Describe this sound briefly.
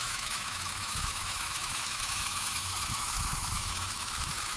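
Battery-operated wheeled plastic bug toy running.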